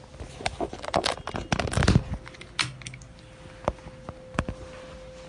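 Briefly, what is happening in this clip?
Handling noise from fingers on the camera close to its microphone.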